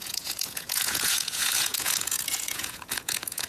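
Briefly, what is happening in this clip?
Diamond painting drills poured from a small plastic bag into a glass jar: the bag crinkles and the drills rattle and tick against the glass in irregular runs.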